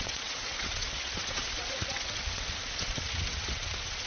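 Steady rain falling: an even hiss with scattered sharp drop taps throughout.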